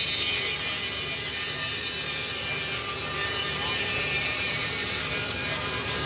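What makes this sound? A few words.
band sawmill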